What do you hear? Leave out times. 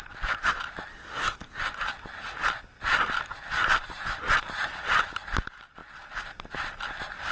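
Hiker's footsteps crunching on a dirt trail.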